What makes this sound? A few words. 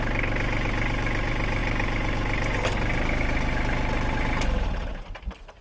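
tractor engine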